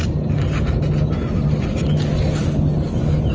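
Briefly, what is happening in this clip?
Steady low outdoor ambience: a rumble with a faint hum and a few faint light ticks.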